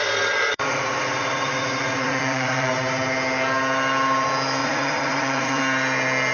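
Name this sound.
angle grinder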